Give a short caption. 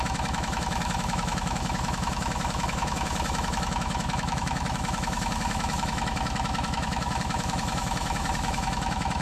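A boat's engine running at a steady speed: a loud, unchanging drone with a fast, even thrum low down and a steady hum above it.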